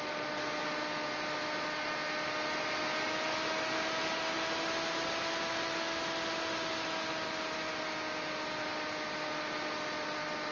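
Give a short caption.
Brushless electric motor and propeller of an FX-61 flying wing in flight, heard from the onboard camera as a steady whine over a constant hiss. The pitch drifts only slightly up and down.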